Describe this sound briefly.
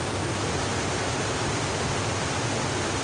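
Fast-flowing river rushing over rocks.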